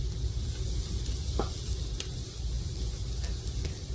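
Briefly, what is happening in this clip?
Whole mullet sizzling on a grill grate over open flames: a steady hiss.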